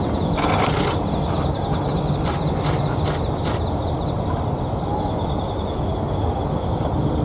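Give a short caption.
Common kingfisher giving a few short, sharp threat calls in a territorial dispute with another kingfisher.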